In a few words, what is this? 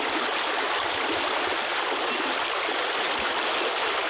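stream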